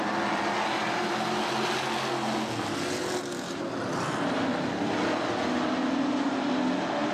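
Engines of a pack of dirt-track pro trucks racing together, a loud steady drone of several engine notes at once, dipping briefly about three seconds in.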